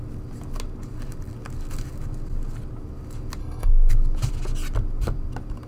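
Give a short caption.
Close paper-crafting handling sounds: card stock and ribbon rustling and sliding on the craft mat, with scissors snipping ribbon and a few sharp clicks and taps at irregular moments.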